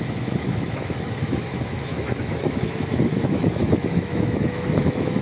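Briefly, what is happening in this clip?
Wind buffeting the microphone: an uneven, gusty low rumble, with a faint steady hum beneath it.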